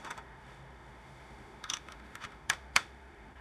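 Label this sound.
Lego pieces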